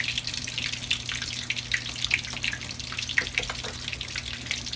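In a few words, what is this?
frying food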